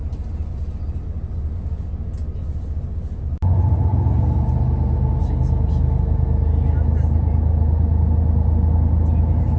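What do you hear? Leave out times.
Steady low engine and road rumble of a coach bus, changing abruptly several times.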